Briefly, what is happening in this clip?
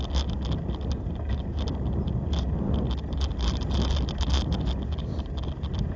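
Bicycle rolling along a gravel-and-dirt track: a steady rumble and crunch of tyres on loose gravel, shot through with many small rattles and clicks, and wind buffeting the microphone.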